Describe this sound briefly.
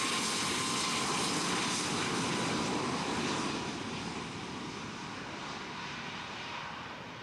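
Boeing 737 MAX 8's twin CFM LEAP-1B turbofans spooling up to takeoff thrust: a rising whine that levels into a steady high tone, growing into a loud roar as the jet rolls past on its takeoff run.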